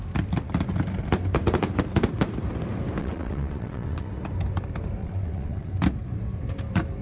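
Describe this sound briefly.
Fireworks going off over water.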